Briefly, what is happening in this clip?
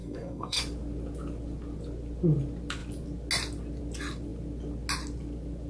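Eating sounds: a spoon and fork clinking and scraping on a plate.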